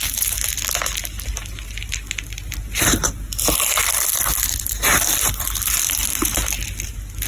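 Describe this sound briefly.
Fingers poking and pressing into a dense, snow-packed fizz slime in a plastic tub, giving crisp crunching and crackling with a fizzy sizzle. It comes in bursts with each press.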